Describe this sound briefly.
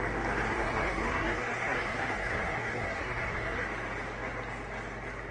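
Audience applauding.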